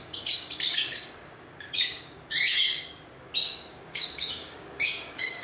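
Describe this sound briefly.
A pair of caged lovebirds chirping: a steady stream of rapid, high-pitched chirps in short clusters with only brief pauses between them.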